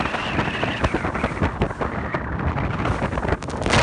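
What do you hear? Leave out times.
Heavy wind buffeting the microphone aboard a RIB running through choppy sea, with water rushing along the hull.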